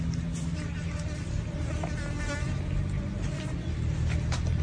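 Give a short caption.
A buzzing insect.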